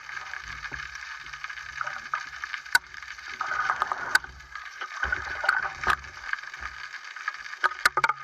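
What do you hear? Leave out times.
Underwater sound picked up by a camera in a waterproof housing mounted on a speargun: a steady hiss with scattered sharp clicks and low knocks.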